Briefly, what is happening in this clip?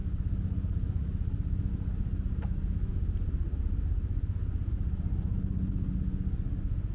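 Steady low rumbling rush of the Vistula river's flowing water.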